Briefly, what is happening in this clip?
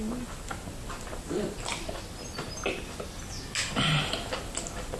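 Close-up eating sounds.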